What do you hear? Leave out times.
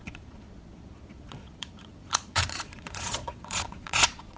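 LOMO LC-A compact 35mm film camera being worked by hand: runs of sharp mechanical clicks.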